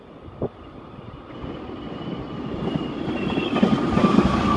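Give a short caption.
Meitetsu 5700 series electric train running into the station.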